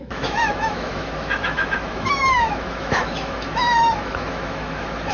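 A domestic cat meowing: three short calls that slide down in pitch, with a short run of quick chirps between the first two.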